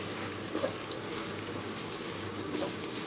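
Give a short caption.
Garlic cloves sizzling in hot oil in a nonstick frying pan, a steady hiss with small scattered pops. A spatula stirs and scrapes the pan now and then, over a steady low hum.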